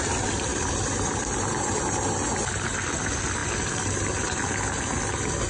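Water boiling in a stainless steel saucepan: a steady bubbling with many small pops.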